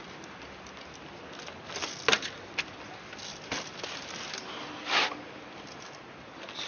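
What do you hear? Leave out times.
Trials bicycle hopping across boulders: scattered sharp knocks and clicks as the tyres, rims and drivetrain land on stone.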